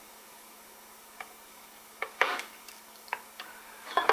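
Light clicks and taps of a thin gold wire eyeglass frame being handled against a wooden board. A few single ticks come about a second apart, then a quick, loudest cluster near the end.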